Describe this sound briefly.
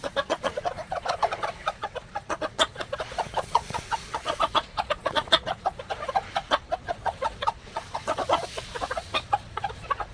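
Bantam chickens clucking.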